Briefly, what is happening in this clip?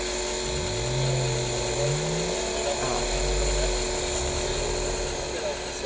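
A car engine accelerating away from an autocross start, its note rising in two steps, over the steady hum of an idling car heard from inside the cabin. A low rumble follows.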